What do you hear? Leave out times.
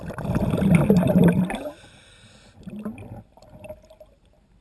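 Water gurgling and bubbling around a camera held underwater, coming in loud bursts with quieter spells and a few sharp clicks between them.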